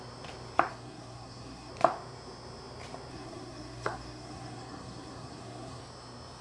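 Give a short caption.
Kitchen knife dicing an onion on a cutting board.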